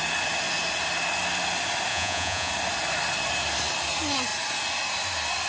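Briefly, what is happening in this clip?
A hot-air blower runs steadily: an even rush of air with a faint high whine through it. It is heating old vinyl floor tiles to soften their adhesive so they can be peeled off the wood.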